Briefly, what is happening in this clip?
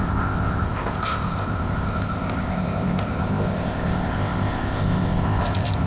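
A steady low machine hum, with a few light clicks and knocks as a plastic detergent jerrycan and measuring cup are handled.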